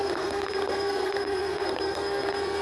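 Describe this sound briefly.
Light aircraft's intercom audio feed in flight with no one talking.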